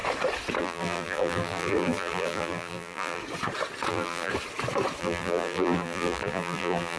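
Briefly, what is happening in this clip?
Hoofbeats of a Tennessee Walking Horse mare moving over the ground: a steady, irregular run of many short knocks.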